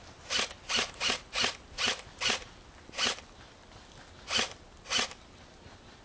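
M4-style airsoft rifle firing single shots: about ten sharp cracks, coming two or three a second at first, then two more spaced out about a second and a half apart, before the firing stops.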